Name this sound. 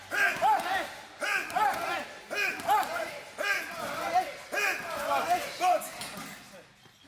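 punching bag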